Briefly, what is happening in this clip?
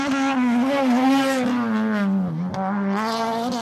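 Rally car engine at full throttle on a closed stage, revving high and changing gear, its pitch climbing and dropping back again and again.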